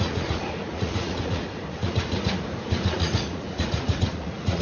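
Container flat wagons of a freight train rolling past close by: a steady rumble with the wheels clattering over the rail joints in groups of clicks about once a second.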